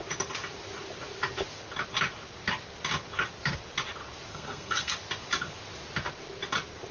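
Small sharp metallic clicks and ticks, irregular and spaced apart, as a hand spanner works bolts on a gearbox casing.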